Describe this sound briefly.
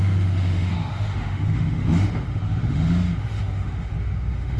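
Ford F-450 dually's Power Stroke diesel engine revving up and dropping back again and again as the truck crawls up a rock course under load. Scattered sharp pops and knocks come through, which the owner puts down to a broken sway bar bushing.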